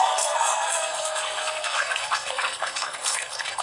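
Audience clapping and laughing in response to the preacher's joke, loudest at first and dying down over the few seconds.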